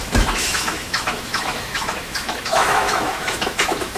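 Two soft thumps near the start, then faint, irregular ticking and clicking over a low room hiss.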